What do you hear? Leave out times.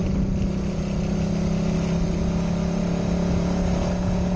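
1978 Honda CG 125's single-cylinder four-stroke engine running under way.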